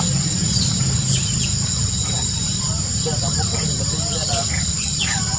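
Insects, crickets or cicadas, making a steady high-pitched drone, with a few short high chirps over it.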